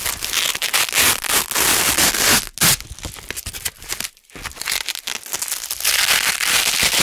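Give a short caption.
Hook-and-loop (Velcro) fastener being pulled apart again and again.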